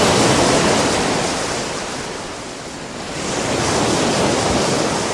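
Soft, even rushing noise that swells, dies down, swells again and fades out near the end, like surf.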